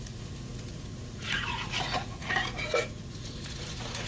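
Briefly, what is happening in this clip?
Chicken pieces sizzling in butter in a frying pan.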